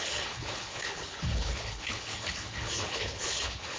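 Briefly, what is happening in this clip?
Close-miked chewing and mouth sounds of a person eating.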